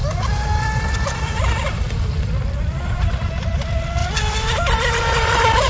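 Electric RC speedboat's brushless motor whining at speed, its pitch rising and falling with the throttle. It climbs sharply about three and a half seconds in and cuts off just before the end.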